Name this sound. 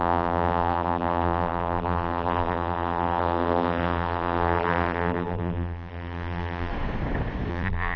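wind noise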